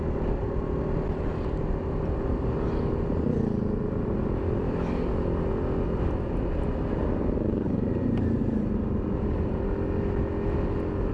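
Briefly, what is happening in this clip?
Motorcycle engine running while riding, mixed with wind and road noise on a bike-mounted camera's microphone. The engine note rises and falls a few times.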